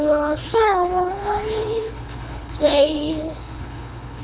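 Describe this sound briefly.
A young girl singing a few wordless notes: a short held note, a falling glide, a brief note.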